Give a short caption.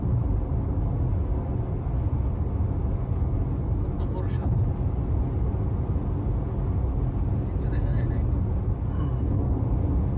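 Road and engine noise inside a moving car's cabin: a steady low rumble from tyres and engine while driving on an expressway.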